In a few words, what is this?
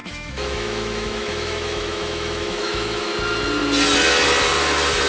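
thickness planer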